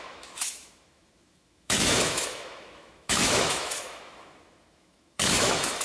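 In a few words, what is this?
shotgun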